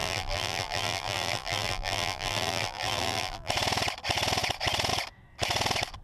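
Airsoft electric gun firing on full auto in about a dozen short bursts of rapid clicking, each a third to half a second long. There is a brief pause before a last burst near the end.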